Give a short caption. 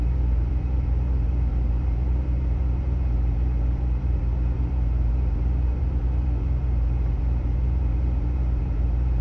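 Steady low rumble with a faint steady hum and no distinct events. It is the ambient sound of a large outdoor crowd standing silent in a city, heard through a television broadcast during a moment of silence.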